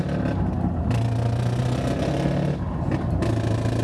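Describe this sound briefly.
Tuned Scania V8 truck engine with a heavily modified exhaust and enlarged turbocharger, heard from inside the cab while driving.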